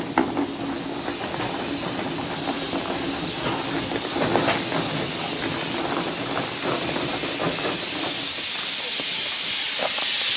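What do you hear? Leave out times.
Burrell steam traction engine hissing steam.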